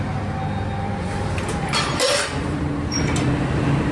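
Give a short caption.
Tyre-changing machine at work.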